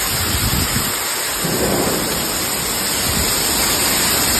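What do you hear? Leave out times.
Thunderstorm: steady hiss of heavy rain.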